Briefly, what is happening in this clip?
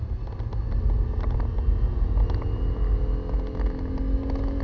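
Renault Clio V6's mid-mounted 3.0-litre V6 heard from inside the cabin under way at speed. The engine note climbs with the revs and drops back several times, over a heavy low rumble of road and tyre noise.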